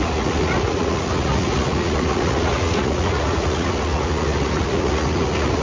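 Motorized outrigger boat (bangka) under way: its engine runs steadily with a low drone, over water rushing past the hull and outrigger.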